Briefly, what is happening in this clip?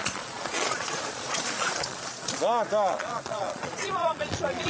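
People scrambling on foot after nearby artillery hits: hurried, irregular footfalls and knocks of gear, with a few short shouted calls in between.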